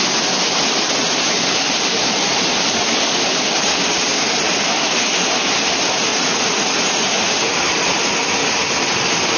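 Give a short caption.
Waterfall rushing steadily: water pouring over rock into a pool, a constant even roar of falling water.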